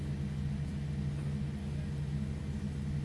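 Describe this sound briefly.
Steady low rumble inside the cabin of a Boeing 787 Dreamliner on the ground, its engines running at idle as it taxis slowly.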